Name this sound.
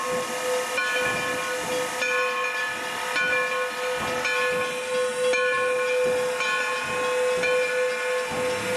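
steam locomotive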